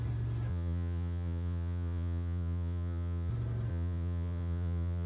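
Garden-tractor engine running at a steady speed while it pulls a ride-on train of small trailers, a constant low hum with no change in pitch.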